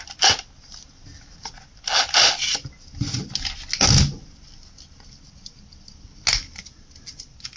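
Workbench handling noises from a cordless drill, not running: its keyless chuck is turned with short rasping clicks, and the drill is set down on the cutting mat with a thump about four seconds in. Light clicks follow as a step drill bit is fitted into the hole of a PVC part.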